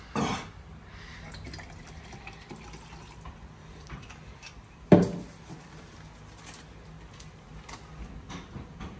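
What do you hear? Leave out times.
Liquid poured from a small glass bottle into a plastic cup, with a few sharp knocks and clinks of the bottle and cup being handled and set down on a wooden locker shelf.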